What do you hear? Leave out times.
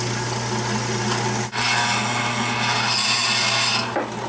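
Drill press motor starting and running steadily while a sharp 3/8-inch bit drills into 1/4-inch cold-rolled steel flat bar.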